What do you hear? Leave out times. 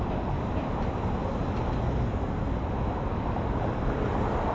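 Steady low rumbling rush of riding a Citi Bike along a city bike path: wind and rolling road noise at the handlebar-mounted camera, mixed with nearby car traffic.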